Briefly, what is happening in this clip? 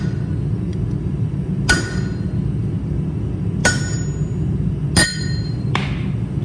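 Hammer blows on a hand-held punch set against a red-hot mild steel bar on the anvil, hot punching the leaf hook.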